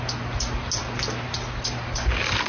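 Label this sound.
snow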